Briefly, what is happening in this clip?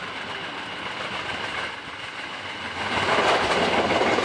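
A JR 205 series electric commuter train approaches and runs past slowly as it pulls into the station.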